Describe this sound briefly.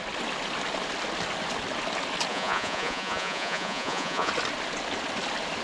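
Small rocky stream running and splashing over stones, a steady rushing hiss.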